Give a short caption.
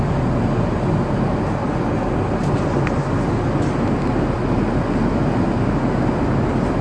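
Steady, even rushing air noise with a low hum underneath, the sound of an airliner cabin's air-conditioning and ventilation.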